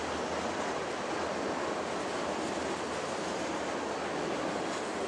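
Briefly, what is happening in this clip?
Tank cars of a long freight oil train rolling past close by: a steady, unbroken noise of steel wheels running on rail.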